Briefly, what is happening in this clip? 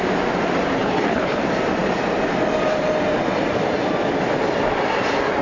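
Osaka Metro 30000-series subway train running through the tunnel, heard from inside the car: a loud, steady rumble of wheels on rail.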